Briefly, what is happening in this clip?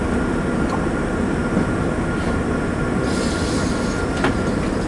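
Cabin noise of an Embraer ERJ145 taxiing after landing: a steady rumble from its rear-mounted turbofans and its wheels rolling over the taxiway.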